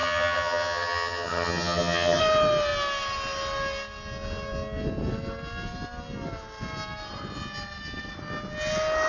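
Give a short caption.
Electric RC model planes, a FunJet pusher jet and a flying wing, flying past with a high motor-and-propeller whine. The pitch rises and falls over and over as they pass and change throttle, and at times two whines sound together.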